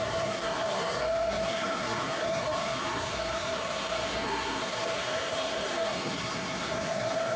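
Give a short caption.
Robot vacuum cleaner running: a steady motor whine with a fainter higher tone over fan hiss.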